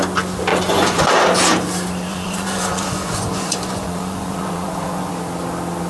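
Car battery cable and terminal being handled: a few light metallic clicks, then a short scrape about a second in, as the cable is fitted to the battery post without a proper terminal clamp. A faint steady low hum continues underneath.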